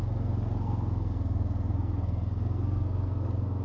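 ATV (four-wheeler) engine running at a steady, low engine speed, a loud even rumble with a regular firing pulse that holds the same pitch throughout.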